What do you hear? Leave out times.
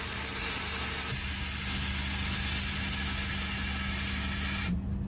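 Mitsubishi Fuso Aerostar bus idling while compressed air hisses out of its front air suspension as the bus kneels.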